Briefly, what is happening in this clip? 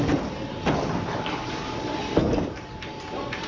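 Bowling alley.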